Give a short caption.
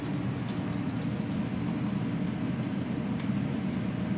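Steady low rumble of office background noise, with scattered faint, light clicks at irregular times.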